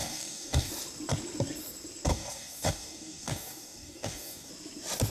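A series of sharp chopping strikes, about ten in all, coming steadily every half second to second, as a hand tool hits repeatedly.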